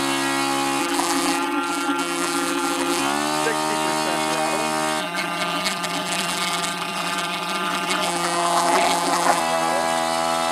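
O.S. FS-95V four-stroke glow engine turning a Master Airscrew 14x6 propeller, running steadily at part throttle and stepping up in speed twice, about three and a half seconds in and again about eight and a half seconds in, as the computer-controlled throttle moves up through its test settings.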